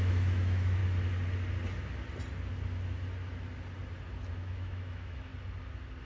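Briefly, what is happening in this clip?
Diesel locomotive engine running with a deep steady drone as it moves a train of passenger coaches past, with the rolling noise of the wheels on the rails.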